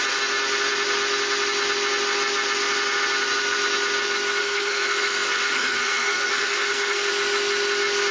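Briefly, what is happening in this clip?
Router with a two-flute bit running at full speed in a shop-built slot mortiser, milling aluminum angle.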